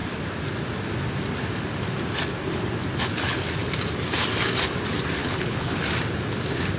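Dry leaves and branches rustling and crackling in short bursts as people move through thick scrub, over a steady rushing background noise.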